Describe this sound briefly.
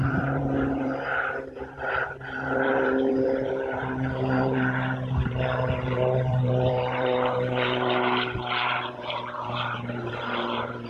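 An engine running steadily in the background, a droning hum whose pitch shifts slightly now and then.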